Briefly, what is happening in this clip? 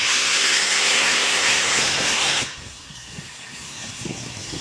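BR Standard Class 4 steam locomotive 75029 hissing loudly as steam blasts from its open cylinder drain cocks.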